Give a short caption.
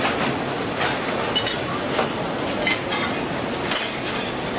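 Flight-type conveyor dishwasher running with a steady mechanical rumble, and frequent irregular clinks and clatter of china plates as they are set into its moving pegged belt.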